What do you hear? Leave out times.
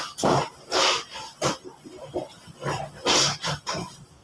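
Soapy clothes being scrubbed and squeezed by hand in a plastic basin of water.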